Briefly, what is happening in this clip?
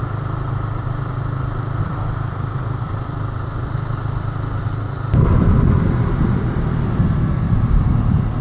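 Motorcycle running on the road: a steady low engine hum.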